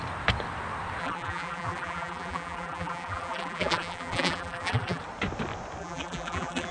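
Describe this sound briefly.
Hooves of a saddled two-year-old horse on dirt and rock as it scrambles up and over a rocky mound, irregular knocks and thuds with scuffing footsteps.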